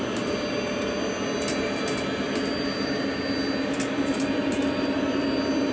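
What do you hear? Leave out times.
Lionel O-gauge three-rail freight train running past, led by a Conrail SD70MAC diesel with an onboard sound system: a steady rumble of wheels on the track mixed with the locomotive's diesel engine sound, with light clicks now and then.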